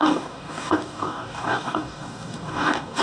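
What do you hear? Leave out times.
A hand mixing chopped greens, sliced onion and wheat flour in a stainless steel bowl.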